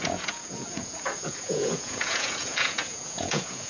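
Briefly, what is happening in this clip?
Green leaf strips rustling and clicking as hands lift and weave them over one another on dry ground. A steady high-pitched drone runs underneath, with a few short animal calls.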